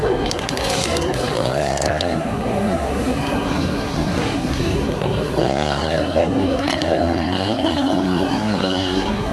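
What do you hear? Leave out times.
MX2-class motocross bikes racing, their engine notes rising and falling over and over as they rev.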